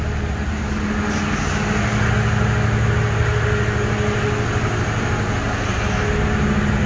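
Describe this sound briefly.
Diesel engine of the Northern Explorer train idling: a steady, deep, loud hum.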